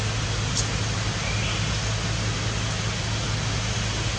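A steady low hum under a constant hiss, with a faint click about a second in.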